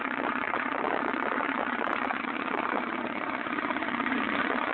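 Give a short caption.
Self-propelled anti-aircraft gun's autocannon firing one long continuous burst, the rapid shots running together into a loud, steady rattle.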